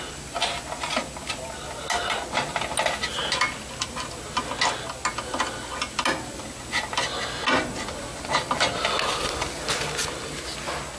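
Irregular small clicks and ticks of wire connectors being handled and pushed onto a furnace control board, with one sharper click about two-thirds of the way through.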